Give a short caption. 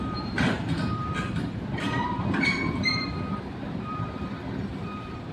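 Volvo crawler excavator reversing down a steel ship ramp.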